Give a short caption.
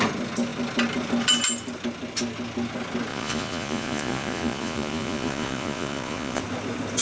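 Small forest-railway diesel locomotive and train running slowly, heard from an open passenger car: a steady engine drone with light clicking from the wheels on the track.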